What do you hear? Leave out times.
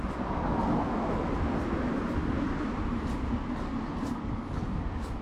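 City street traffic, with a vehicle passing close by.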